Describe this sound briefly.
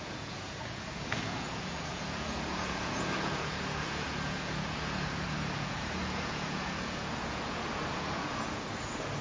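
Steady outdoor background noise: a hum of distant traffic with faint bird calls.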